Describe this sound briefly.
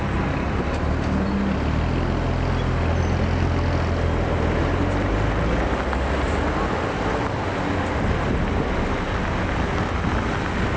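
Diesel engine of a crane truck running to drive its hydraulic loader crane during a lift.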